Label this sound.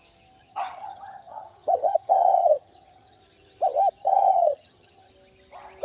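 dove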